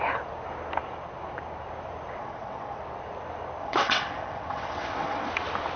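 An Xpedition compound bow being shot at a whitetail buck: two sharp cracks about a fifth of a second apart, about three and a half seconds in. Faint rustling before that.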